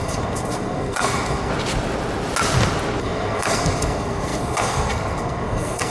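Badminton rally: rackets striking the shuttlecock, six sharp hits about a second and a quarter apart, over steady arena background noise.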